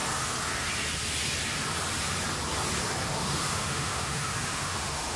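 CNC cutting table's torch cutting through steel plate: a steady, even hiss.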